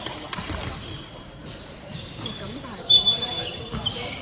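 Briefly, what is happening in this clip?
Basketball game sounds on a hardwood court in a large, echoing sports hall: the ball bouncing in repeated sharp knocks, brief high squeaks from the players' shoes, and indistinct shouts from the players.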